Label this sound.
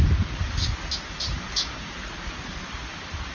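insect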